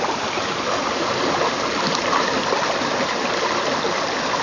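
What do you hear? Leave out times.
Shallow rocky stream flowing steadily.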